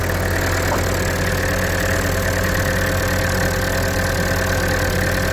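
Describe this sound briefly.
2017 Buick Encore's 1.4L turbo four-cylinder Ecotec engine idling steadily, running well.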